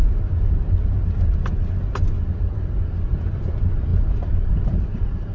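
Steady low rumble of a car driving slowly, with a few sharp clicks near the start and two or two seconds in.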